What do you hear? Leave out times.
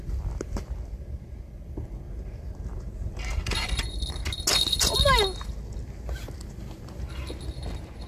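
Low wind rumble on the microphone with scattered clicks and clinks of handled fishing tackle, as a tangled line snagged on a rock is worked from the rod.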